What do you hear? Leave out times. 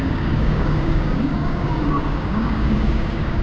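Shopping-centre ambience: a steady background wash with a low hum and faint, indistinct voices of people around.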